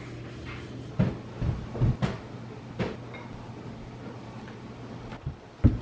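Knocks and thumps of household things being handled and put down: a cluster between about one and two and a half seconds in, and two more near the end, over a low steady hum.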